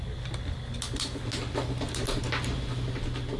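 Pens writing on paper on a table: a run of short, irregular scratches and taps starting about a second in, over a steady low room hum.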